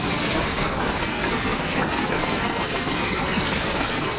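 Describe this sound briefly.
Steady rush of wind on the microphone over the running noise of a passenger train moving at speed, heard from an open coach door or window.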